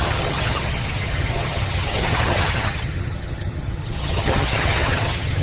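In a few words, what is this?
sea waves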